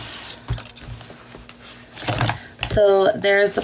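Soft handling of a ring-binder planner: paper pages and dividers being turned, with a few light clicks. About three seconds in, a woman starts speaking.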